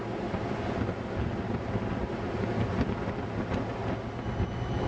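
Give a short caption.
Honda Gold Wing motorcycle riding at road speed: a steady engine hum under wind and road noise, its low note changing pitch a few times.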